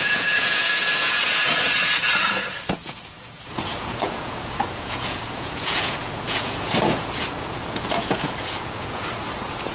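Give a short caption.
A cordless drill drives a screw in two short bursts.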